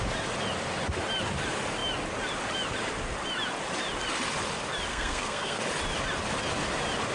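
Sea ambience of waves washing, steady throughout, with many faint short high calls over it. A single sharp knock about a second in.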